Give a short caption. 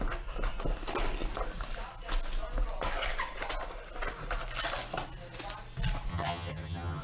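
Cardboard trading-card mini-boxes being shuffled and handled on a table: irregular knocks, scrapes and rustles throughout.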